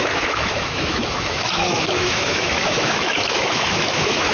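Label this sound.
ocean waves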